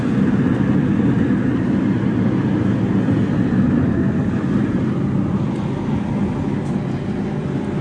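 Steady engine and tyre noise of a car driving, heard inside the cabin, easing slightly in the second half.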